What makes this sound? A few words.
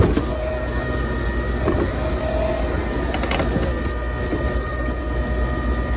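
scrubber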